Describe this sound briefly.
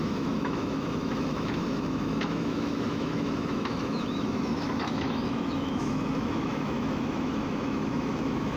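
JCB backhoe loader's diesel engine running steadily as the backhoe digs soil, a constant low drone.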